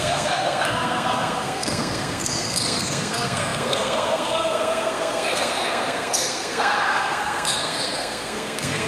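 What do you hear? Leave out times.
Basketball game on an indoor wooden court: a basketball bouncing, sneakers squeaking, and players calling out, all echoing in a large sports hall.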